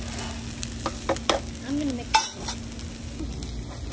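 Hot stone bibimbap sizzling in its heated stone bowl while it is stirred, the rice frying against the hot stone. A few sharp scrapes and clicks of the utensil against the bowl come between about one and two and a half seconds in.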